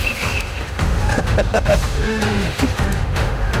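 Spinning reel winding and clicking as a hooked barracuda is fought on the line, over a steady rumble of wind on the microphone, with a few short voice sounds in the middle.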